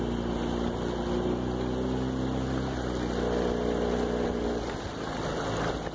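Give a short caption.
Outboard motor of a coaching launch running at low speed, its pitch rising and falling slightly.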